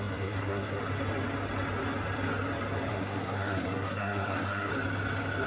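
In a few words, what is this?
machine tool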